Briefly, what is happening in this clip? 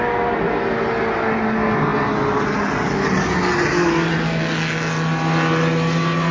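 Mini stock race cars' four-cylinder engines running at racing speed, several at once, their pitches rising and falling as they go around the track.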